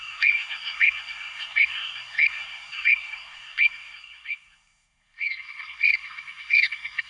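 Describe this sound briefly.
A small bird calling over and over.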